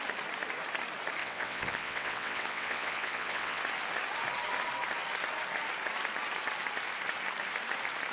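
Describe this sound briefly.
A large audience clapping steadily and densely, with occasional cheers and shouts rising over the applause.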